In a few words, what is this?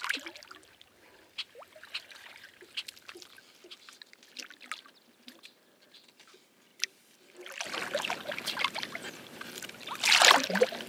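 canoe paddle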